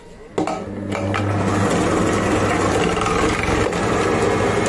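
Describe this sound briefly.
Monsieur Cuisine kitchen machine driving a SILVERCREST food-processor grating disc, shredding halved potatoes.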